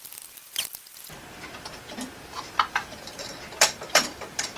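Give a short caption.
Clicks and taps of 3D-printed plastic clock parts being handled and screwed together.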